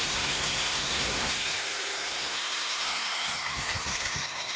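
AG 1180 9-inch (230 mm) angle grinder with no disc fitted, running loud at no load. From about two seconds in its high whine falls steadily in pitch as the motor slows, with a few soft knocks near the end.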